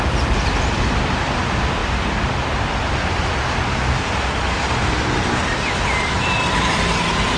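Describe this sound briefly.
Steady wind rumble on the microphone.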